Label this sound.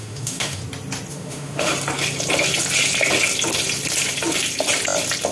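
frying spices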